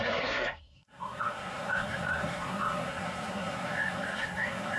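A tractor engine running steadily with a low hum, for the toy tractor driving along the sand track, with scattered short high chirps over it. The sound drops out briefly about a second in, then the hum resumes.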